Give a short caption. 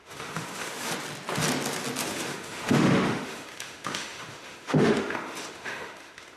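Cardboard box and plastic-wrapped packaging being handled and dragged as a snowblower is pulled out of its shipping box, with rustling and scraping broken by three dull thumps.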